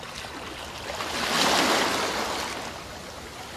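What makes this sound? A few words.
water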